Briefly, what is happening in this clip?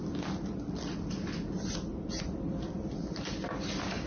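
Paper pages of a ring-bound handmade journal being turned by hand: several short, soft rustles and light taps over a faint low hum.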